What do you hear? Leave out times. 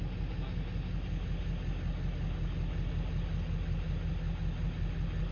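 Boat's engine running steadily, a low, even drone.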